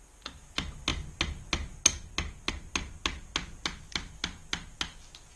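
Rubber-headed mallet tapping repeatedly on a tool held against a barrel bolt of a Kawasaki KLR 650 engine, a steady run of light taps about three a second, to shock a tight bolt loose.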